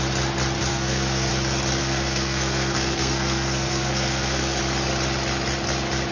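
Diesel tractor engine running steadily at constant revs while pulling in a tractor-pulling contest.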